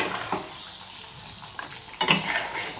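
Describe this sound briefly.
Spatula stirring thick chicken korma gravy in a metal pan: wet scraping and squelching.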